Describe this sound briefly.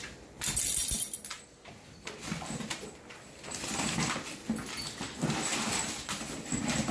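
Soft whimpering from a dog while kittens play-fight.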